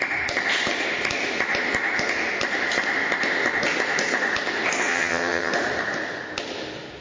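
Audience applause: many hands clapping together. It starts suddenly, holds steady, then thins out and stops about a second before the end.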